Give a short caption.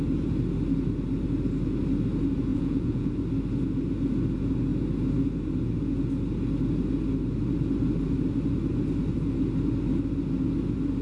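Steady low cabin noise of a Boeing 737-800 in flight, heard from a seat over the wing: the drone of its CFM56-7B turbofans mixed with the rush of air past the fuselage. It holds even, with no change in pitch or level.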